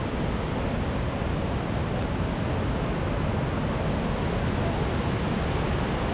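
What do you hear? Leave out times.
Waterfall rushing: a steady, loud wash of falling water with no change through the stretch.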